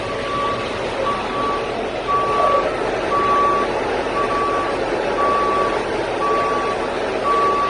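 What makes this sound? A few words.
back-up alarm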